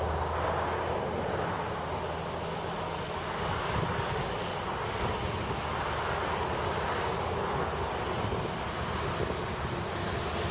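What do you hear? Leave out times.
Heavy diesel engines of Volvo articulated dump trucks and a Volvo excavator working together in a steady, loud din, with the low engine note swelling and easing as the machines pull through mud and load.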